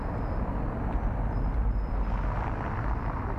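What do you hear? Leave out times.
Steady outdoor city noise: a broad rumble of traffic.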